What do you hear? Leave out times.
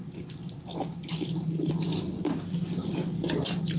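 Metal spoon and fork clicking and scraping against a plate of rice and chicken soup, in scattered single clinks, with chewing in between.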